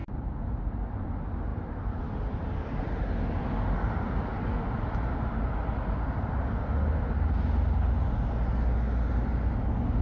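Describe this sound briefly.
City street traffic: a steady rumble of cars running past.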